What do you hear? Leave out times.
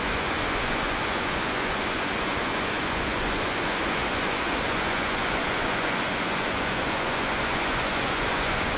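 Shōmyō Falls and the neighbouring Hannoki Falls: the steady, unbroken rush of a tall waterfall's water plunging onto the gorge floor.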